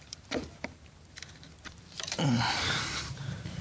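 Sharp clicks and knocks as pliers grip and twist a homemade dart lodged in a wooden target board, four in the first second and a quick cluster just after two seconds. This is followed by a short grunt falling in pitch and a rush of noise, as the dart is worked loose.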